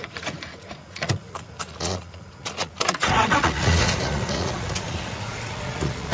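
Safari game-drive vehicle's engine starting up about halfway through, after a few sharp clicks, then running steadily as the vehicle moves forward.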